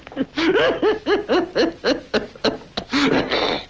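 A man laughing loudly in a rapid, rhythmic run of "ha-ha" bursts, pausing briefly before a last few laughs.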